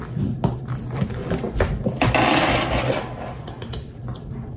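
Light handling of a handbag and card holder: scattered small clicks and taps, with a brief rustle about two and a half seconds in.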